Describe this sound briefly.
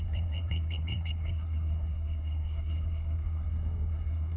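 Ospreys calling.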